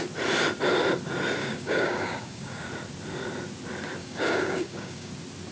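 52-inch Apollo ceiling fan running, with a faint high chirp repeating about twice a second. A few short, louder bursts of noise come through, the loudest about a second in.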